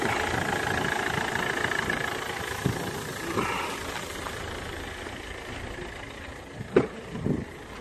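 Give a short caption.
Small Hyundai diesel engine idling steadily with the hood open.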